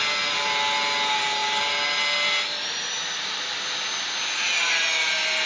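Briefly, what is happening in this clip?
Makita angle grinder with a cut-off disc cutting into a steel plate. Its high motor whine sags in pitch several times as the disc bites into the cut and recovers as the load eases.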